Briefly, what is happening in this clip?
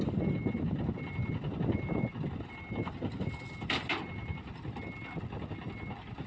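Heavy diesel engine idling steadily, with scattered metallic clanks from chains and fittings being handled and a repeating short high-pitched beep.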